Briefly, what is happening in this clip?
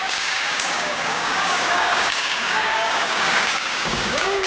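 Ice hockey play in progress: skate blades scraping the ice, with sticks and puck clacking in repeated sharp knocks, and voices shouting over it.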